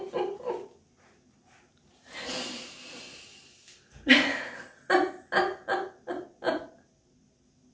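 A woman doing deliberate laughter-yoga laughing, ho-ho-ha-ha-ha, in quick rhythmic bursts, then a long breath about two and a half seconds in, then another run of short laughs that stops about six and a half seconds in.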